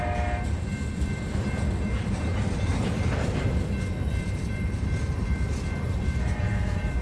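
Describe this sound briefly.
Freight train rolling past with a steady heavy rumble, and a diesel locomotive's air horn sounding.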